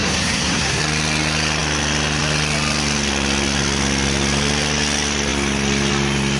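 New Holland tractor's diesel engine running hard and steady while hauling a heavily loaded trailer of earth, its note sagging slightly midway.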